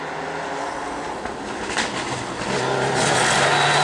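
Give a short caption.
Rally cars passing one after another on a tarmac stage, engines revving hard with the pitch rising and falling as they brake, change gear and accelerate out of the bend.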